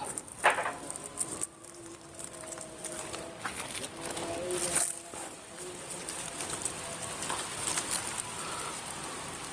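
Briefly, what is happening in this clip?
Durian seedling leaves and dry straw mulch rustling and crackling in irregular small clicks as hands work in the foliage to tie a plastic name tag onto the potted seedling.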